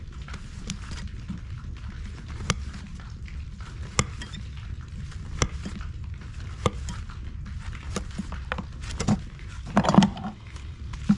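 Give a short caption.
Farrier's hoof rasp filing across the bottom of a horse's hoof.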